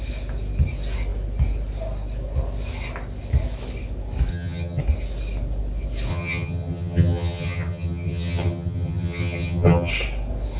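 Wooden rolling pin rolling out shortcrust pastry dough on a floured worktop: soft rubbing strokes with light knocks about once a second, and a couple of louder knocks in the second half.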